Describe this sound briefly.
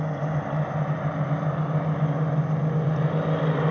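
Four Saab 91 Safir single-engine propeller trainers flying past in formation, their engines a steady drone.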